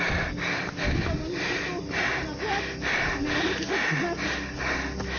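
Steady high-pitched insect drone from the forest, with a hiker's heavy breathing and faint voices.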